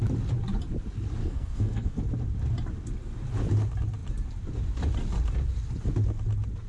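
Wind buffeting the microphone over the steady low rumble of a boat under way at slow trolling speed on choppy open water.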